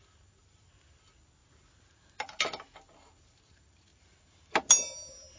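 Steel wrenches clanking against bolts and the metal housing of a tractor-mounted olive tree shaker head: a few short clanks midway, then a sharp metallic strike about four and a half seconds in that rings with a clear tone for about a second, and a knock at the very end.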